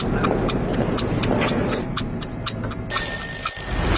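Regular ticking, about four ticks a second, like a clock. About three seconds in it is cut across by a sudden, louder sound holding steady high-pitched tones.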